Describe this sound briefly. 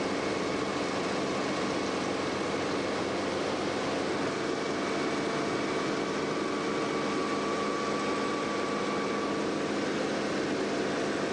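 Helicopter engine and rotor running steadily in flight, heard from inside the cabin as a constant dense noise with a few steady hums through it.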